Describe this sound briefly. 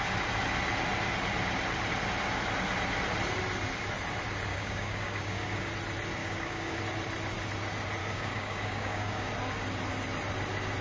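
Sawmill machinery running steadily with an engine-like drone.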